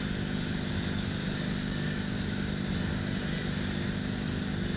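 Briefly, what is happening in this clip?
Steady whirring of the fan flywheels of two air-resistance rowing machines being rowed hard, with a constant low hum underneath.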